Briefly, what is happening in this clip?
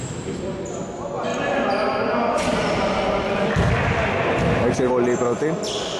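Basketball bounced repeatedly on the hardwood floor of a gymnasium during play, with voices mixed in.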